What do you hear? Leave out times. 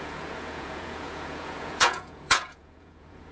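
Hammer blows on the pressed-steel body of a vintage Tonka front loader: two sharp metal strikes in quick succession.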